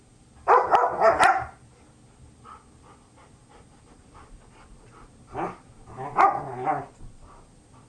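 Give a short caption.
Old English Sheepdogs barking while play-wrestling.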